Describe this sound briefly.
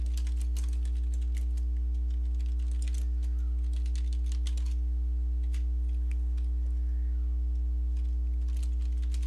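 Bursts of typing on a computer keyboard, quick clicking keystrokes in clusters, over a steady low hum.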